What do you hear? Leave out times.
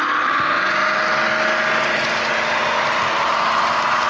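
Bachmann sound decoder's recorded Class 55 Deltic diesel engine sound, played through a bass reflex speaker in an OO gauge model locomotive's fuel tank as the model pulls its train away, together with the rattle of the model train running on the track.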